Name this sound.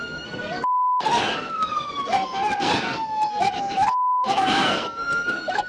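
siren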